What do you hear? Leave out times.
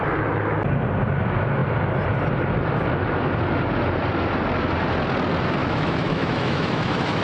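Many single-engine propeller planes flying over in a mass formation: a loud, steady, layered drone of piston engines, with the engine notes slowly shifting in pitch as the formation passes.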